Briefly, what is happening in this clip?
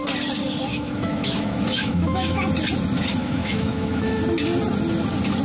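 Fried rice sizzling in a large steel wok while a metal spatula stirs and scrapes it, with frequent sharp clanks of the spatula on the pan.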